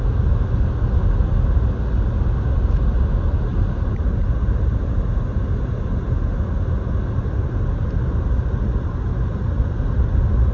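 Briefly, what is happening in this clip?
Steady low rumble of a car driving on a slushy, snow-covered road, heard from inside the cabin.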